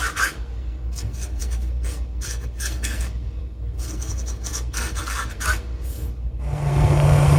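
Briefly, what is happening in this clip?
Small hobby servo motor whirring through its plastic gears in many short bursts as the joystick swings it back and forth.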